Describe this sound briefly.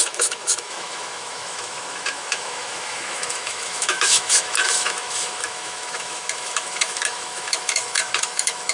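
Hand screwdrivers turning screws into a band saw's aluminium frame: runs of quick small metal clicks and scraping, with a few sharper clicks in between.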